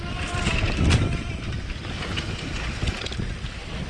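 Wind buffeting the camera microphone over the rumble and rattle of an electric mountain bike rolling fast over a dirt trail, with a sharp knock from the bike about a second in.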